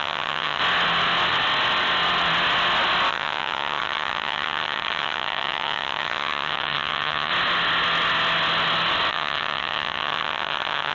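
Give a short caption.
Motorcycle engine pulling through a run of bends.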